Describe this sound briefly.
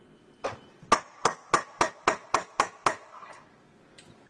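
A utensil knocking against a stainless steel mixing bowl as pancake batter is stirred.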